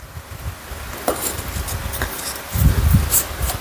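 A long drill bit being handled and fitted into the chuck of a Hilti TE 70 combi hammer: a few light metallic clicks, then duller knocks about three seconds in.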